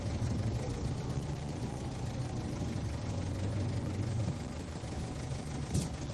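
Combine harvester engine running steadily with a low, even drone. A couple of brief clicks come about five and a half seconds in.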